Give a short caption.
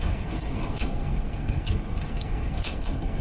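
Rolleiflex 3.5 twin-lens reflex camera's film-advance crank being worked as the roll is run through frame by frame.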